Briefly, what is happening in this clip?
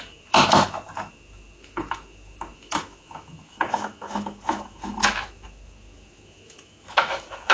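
Hand work on an electric scooter's battery compartment: scattered sharp clicks, taps and rattles of hard plastic and small metal parts, coming in clusters, as a cable connector is pried loose and the battery pack's corner screws are undone with a hand screwdriver.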